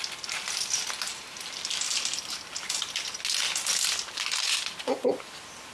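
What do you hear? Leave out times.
Plastic Lego parts bag crinkling in bursts as it is handled and emptied, with small plastic Lego pieces spilling out onto the mat.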